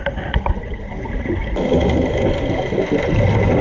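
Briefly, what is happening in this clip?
Underwater sound of a scuba diver breathing through a regulator.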